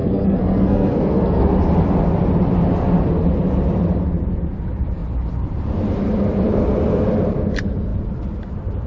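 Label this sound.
road traffic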